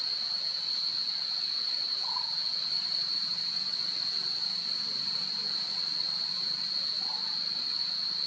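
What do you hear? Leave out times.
Steady high-pitched insect drone.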